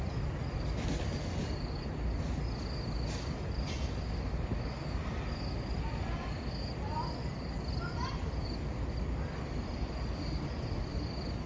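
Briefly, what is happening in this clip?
Insects chirring steadily in a thin, high, slightly pulsing band, over a low outdoor background rumble.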